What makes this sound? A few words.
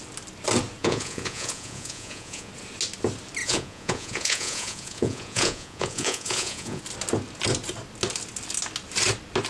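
slime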